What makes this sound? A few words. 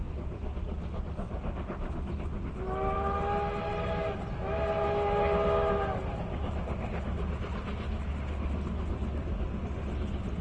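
steam whistle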